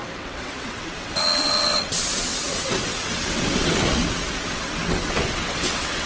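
A tram's electric buzzer sounds for under a second, then a long hiss of released compressed air follows, with a few faint knocks.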